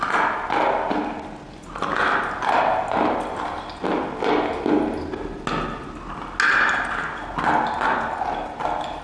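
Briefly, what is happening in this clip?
Close-miked eating sounds: chewing and lip smacking on a soft, porous white food. It comes as an irregular run of wet clicks and crunches, with brief pauses between bites.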